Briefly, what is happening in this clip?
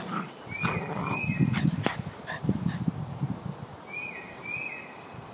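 Puppies scuffling on grass.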